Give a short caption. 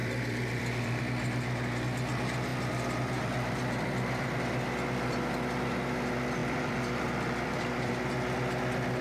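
Ford 6610 tractor's diesel engine running steadily while driving a PTO forage chopper that is being hand-fed maize stalks.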